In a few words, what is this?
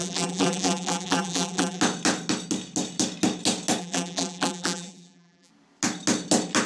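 meat mallet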